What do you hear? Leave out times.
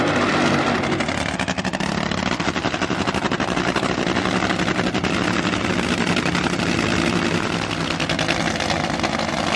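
Nitromethane-burning supercharged V8 engines of nitro Funny Cars running loud and steady behind the starting line.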